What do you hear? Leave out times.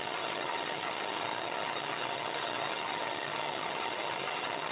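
Metal lathe running steadily with a large faceplate spinning, giving a continuous hum with several steady tones, while a facing cut is taken on the side flange of a connecting rod's big end.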